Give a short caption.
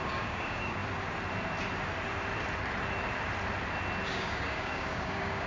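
End-cab diesel switcher locomotive running steadily as it creeps along the track pulling a covered hopper. A thin high-pitched tone comes and goes over the engine, with a few faint clicks.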